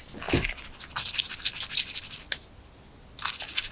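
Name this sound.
scrub brush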